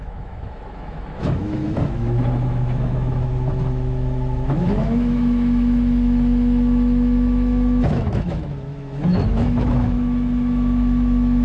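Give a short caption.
New Way Mamba side-loading garbage truck's engine, first rising and falling in speed as the truck drives and shifts.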